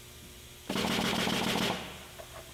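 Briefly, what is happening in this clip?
Hypertherm Powermax45 XP plasma torch with fine-cut consumables cutting sheet steel freehand.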